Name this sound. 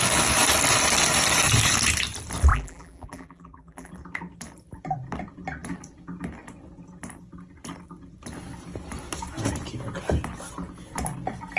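bathtub faucet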